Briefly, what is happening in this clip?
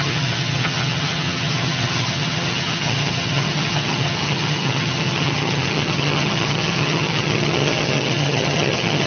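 1968 Kenmore 900 series top-loading washer in its spin cycle: the motor and spinning basket give a loud, steady low hum with an even rush over it. A higher hiss grows slightly in the last part.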